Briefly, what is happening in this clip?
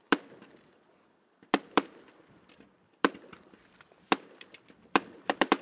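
Fireworks display.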